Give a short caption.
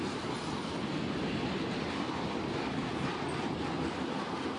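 Intermodal freight train's well cars, loaded with double-stacked containers and trailers, rolling past: a loud, steady rumble of steel wheels on the rails.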